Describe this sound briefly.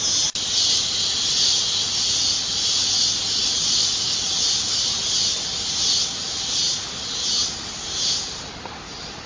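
Loud, high-pitched insect chorus.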